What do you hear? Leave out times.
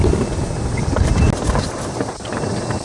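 Wind buffeting an outdoor microphone.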